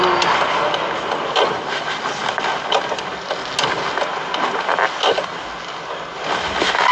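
Car interior: a low steady hum with a few scattered sharp clicks. Near the end the tyres suddenly squeal, loud and steady, as the car skids under hard braking.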